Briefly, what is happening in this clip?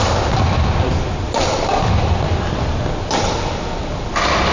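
Badminton rally.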